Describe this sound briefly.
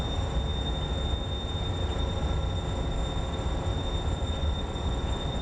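Loud steady drone of running heavy industrial machinery, with a constant high whine over it.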